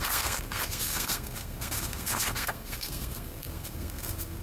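Newsprint pages of a 1982 comic book being turned by hand: a soft paper rustling in the first second and a half, then a few fainter rustles.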